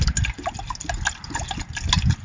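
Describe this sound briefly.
Shallow river running over a rocky riffle, a steady rushing of water.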